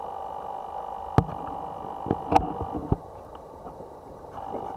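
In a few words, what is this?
hum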